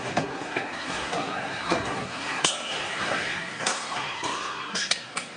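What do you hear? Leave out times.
Metalworking shop noise: frequent metallic clinks and taps over the steady hum of running machine tools.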